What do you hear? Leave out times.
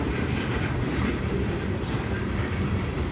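Tank cars of a CSX freight train rolling past, steel wheels running on the rails in a steady low rumble.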